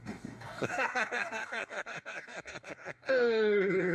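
A person's voice in a quick run of short, repeated pitched bursts, about eight a second. Near the end comes a loud, drawn-out "whoa" that falls slowly in pitch.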